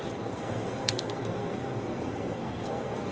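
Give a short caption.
Light clicks and scrapes of a small gauge touching the strings and pickup cover while the pickup height of an electric guitar is measured.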